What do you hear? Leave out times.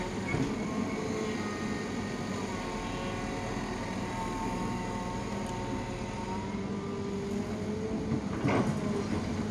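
Kobelco hydraulic crawler excavator running while it digs, a steady engine sound with a whine that shifts in pitch.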